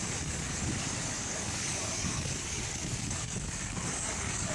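Small waves breaking on a sandy beach, with wind buffeting the microphone in a steady, uneven rumble.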